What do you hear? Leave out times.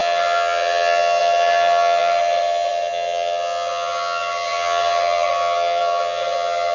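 ACA Allertor 125 civil defense siren (10/12 port) sounding its steady alert, a chord of two tones. It swells and fades in loudness as the rotating horn sweeps around.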